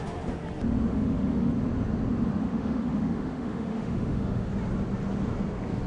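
Street traffic ambience: a motor vehicle's low engine hum grows louder about half a second in and slowly eases, over a steady background murmur.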